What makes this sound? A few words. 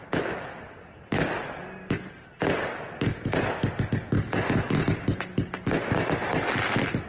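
fireworks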